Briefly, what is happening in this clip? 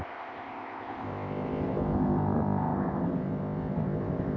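Jet engines of a Boeing 737 airliner running as it rolls out after landing and slows to taxi.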